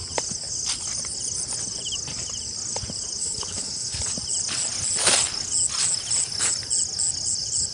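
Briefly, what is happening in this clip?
A steady chorus of night insects chirping in a high, rapidly pulsing drone.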